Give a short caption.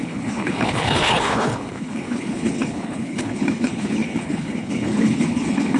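A diesel-hauled passenger train passing close by: a steady low rumble of the diesel-electric locomotive and coaches.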